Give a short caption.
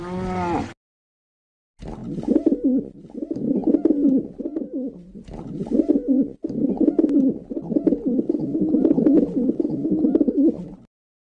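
A string of separate animal sounds. It opens with a hippopotamus calling in wavering tones.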